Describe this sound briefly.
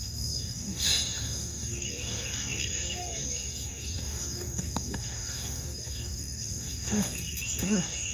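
Outdoor ambience: a steady, even high-pitched insect buzz over a low rumble.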